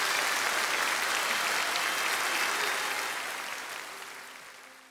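Audience applauding, dense and steady, then fading out over the last couple of seconds.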